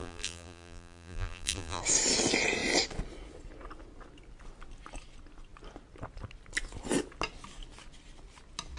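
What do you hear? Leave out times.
Close-miked chewing and biting of fatty pork belly: many wet, sharp mouth clicks and smacks.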